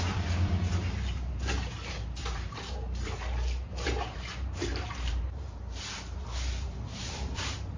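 Water thrown from a plastic bucket onto artificial turf in a series of splashes, then a broom scrubbing the wet turf in repeated swishing strokes.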